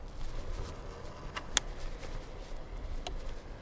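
Riding noise of an Inmotion Climber electric scooter on the move: a steady low wind rumble on the microphone with wheel noise, and two sharp clicks, one a little before halfway and one near the end.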